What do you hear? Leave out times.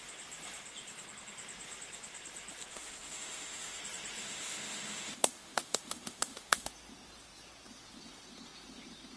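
Hands working wet mud and stones into a wall, with scattered small knocks and taps.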